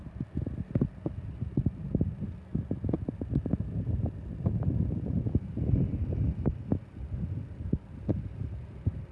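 Wind buffeting an exposed microphone: an uneven low rumble with frequent irregular thumps.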